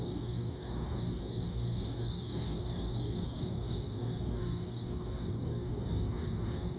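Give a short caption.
Steady high-pitched insect chorus, unbroken throughout, over a low rumble.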